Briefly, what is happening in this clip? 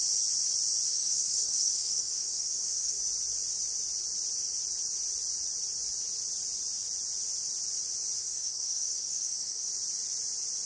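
Steady high-pitched chorus of insects chirping in summer grassland.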